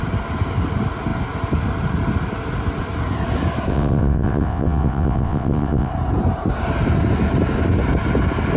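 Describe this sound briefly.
Cooling fans of a Dell Compellent SCV2020 storage array running steadily, a constant hiss with a steady whine.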